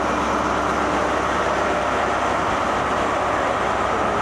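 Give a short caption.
InterCity 125 (HST) Class 43 diesel power car pulling out of a platform under power, its engine running hard with a steady, loud note and its exhaust sounding as it moves away.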